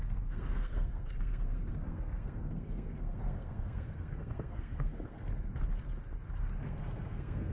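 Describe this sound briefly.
Wind rushing over an action camera's microphone as a mountain bike descends a gravel trail at speed.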